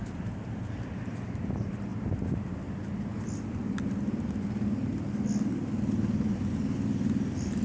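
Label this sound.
traffic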